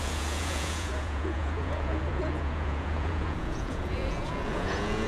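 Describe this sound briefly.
Outdoor promenade ambience.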